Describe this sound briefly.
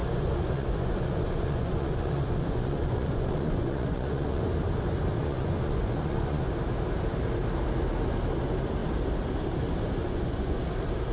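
Car wash air dryers blowing steadily, heard muffled through the closed car.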